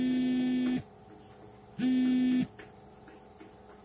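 A horn blowing twice, each blast one steady buzzy note about a second long, the second a little shorter, over a continuous chirring of crickets.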